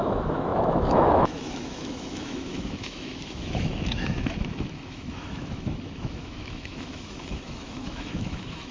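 Wind buffeting the microphone of a camera on a mountain bike riding fast over a dirt track, with tyre rumble on the dirt. About one and a half seconds in it drops suddenly to a quieter low rumble of the tyres on the track with a few faint clicks.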